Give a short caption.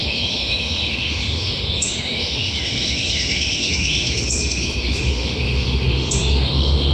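Early-morning chorus of many songbirds calling and singing at once.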